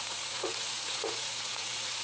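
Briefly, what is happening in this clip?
Ground beef sizzling as it sears in a skillet.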